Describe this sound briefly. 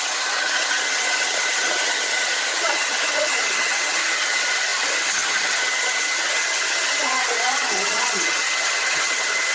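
Hair dryer running steadily: an even, loud rush of blown air with a thin high whine, drying a freshly bathed dog.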